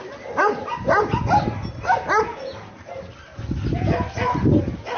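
Dog barking in a quick series, about two barks a second, for the first couple of seconds. A low rumbling noise follows after about three and a half seconds.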